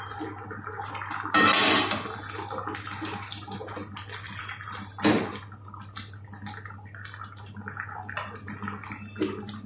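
A stainless steel pot lid is lifted off and set down with a loud clatter about one and a half seconds in, then a wooden spatula stirs thick vegetable sambar in the pot, with soft wet stirring sounds and a single knock near the middle.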